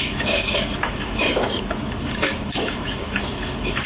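Tissue paper rubbed over a Seiko 5 watch's metal case in short irregular strokes, with two light clicks about two and a half seconds in.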